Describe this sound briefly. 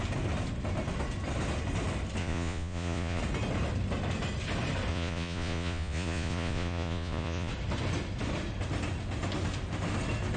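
Loaded ballast hopper cars of a work train rolling past at close range, wheels clacking rapidly over the rail joints and the diamond crossing over a low rumble.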